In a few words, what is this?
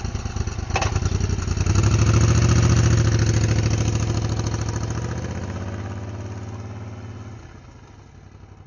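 motorcycle engine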